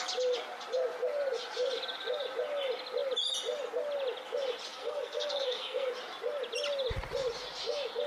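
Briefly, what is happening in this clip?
Mixed birdsong: many short high chirps and whistles.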